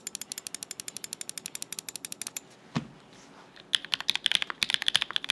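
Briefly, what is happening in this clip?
Typing on a mechanical keyboard: a GEONLAB F1-8K with an FR4 plate, GMK keycaps, and switches built from Cherry black housings with Novelkeys Cream stems, with all foam removed from the board. A few scattered keystrokes lead into fast, continuous typing broken by a few short pauses.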